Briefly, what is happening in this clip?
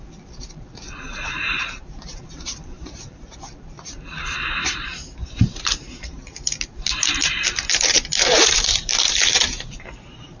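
Trading-card foil packs being torn open.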